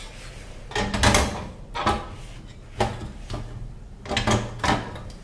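Hans portable gas camping stove being put back together by hand: its metal top plate is set and slid into place on the stove body, making several short knocks, clatters and scrapes.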